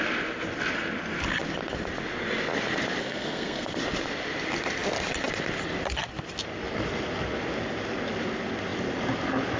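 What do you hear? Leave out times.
Model freight train running on a layout: small metal wheels rolling and clicking over the track, with the locomotive's running noise growing as the train draws close.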